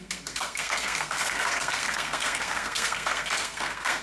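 Audience applauding: a few separate claps, then dense clapping from about half a second in that keeps going to the end.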